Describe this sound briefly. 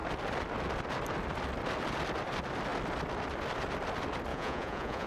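Steady wind buffeting the microphone, with scattered faint ticks and rattles.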